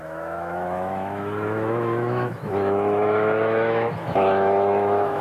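Koenigsegg supercar's V8 accelerating hard, its engine note climbing through the revs. It drops briefly for two upshifts, about two and a half and four seconds in, and climbs again after each.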